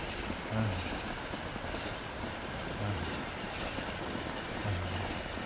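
Electric drive of a G*Made R1 1/10-scale RC rock crawler working in short bursts of throttle as it crawls up bare rock. There are several brief high whines that wobble in pitch, and a few short low hums.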